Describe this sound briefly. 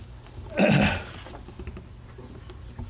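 Bible pages and loose paper notes being handled and turned on a wooden lectern: soft rustling and small ticks.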